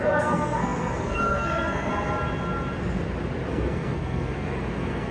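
Subway train's doors and the platform screen doors closing: a sharp clunk about half a second in, then a few seconds of chiming tones, over the steady running noise of the stopped train.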